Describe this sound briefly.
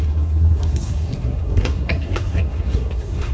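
Metal fork clinking and scraping against a plate while eating, in many short sharp clicks, over a steady low hum.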